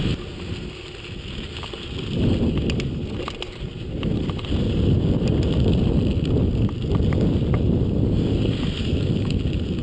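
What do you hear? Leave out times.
Giant XTC 29er mountain bike rolling along a dirt and gravel singletrack: tyres rumbling and the bike rattling over rocks, mixed with wind rushing over the microphone.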